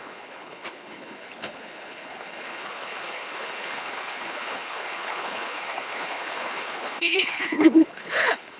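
Hot drink pouring from a thermos flask into its cup, a steady rushing trickle that builds over the first few seconds. Near the end, a couple of short, louder sounds cut in.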